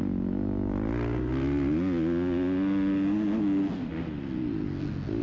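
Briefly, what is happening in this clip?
KTM 350 XC-F single-cylinder four-stroke dirt bike engine at race pace, revving up and down as the throttle opens and closes through turns and gear changes.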